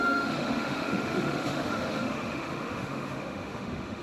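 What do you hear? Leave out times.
Alstom Citadis tram passing close by on street track.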